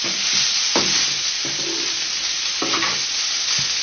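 Vegan soya-protein mince sizzling in a frying pan as it is stirred with a wooden spatula, the spatula scraping and knocking against the pan now and then. The mince is being browned with its seasoning mixed through.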